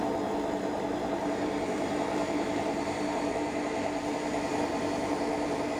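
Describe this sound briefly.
Foam slicing machine running steadily while it cuts memory foam into a thin continuous sheet: a constant mechanical hum with several held tones.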